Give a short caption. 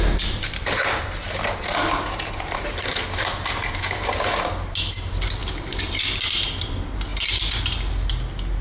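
Metal lock parts clinking, clicking and rattling in irregular bursts as a Brava 3062 storeroom knob lock set is handled and taken apart for fitting.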